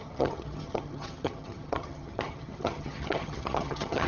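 Footsteps of two people walking on a hard street surface, about two steps a second.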